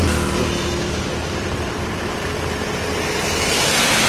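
Road traffic in heavy rain: vehicles running on a wet road under a steady hiss of rain and tyre spray. The hiss swells as a vehicle passes close near the end, then cuts off suddenly.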